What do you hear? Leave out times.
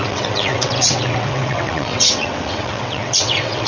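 Budgerigars chirping in an aviary.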